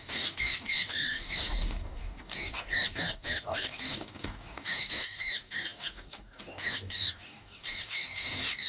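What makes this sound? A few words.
parrot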